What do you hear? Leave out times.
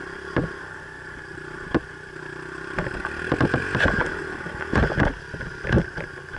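Dirt bike engine running at steady revs on a trail ride, with frequent sharp knocks and clatter.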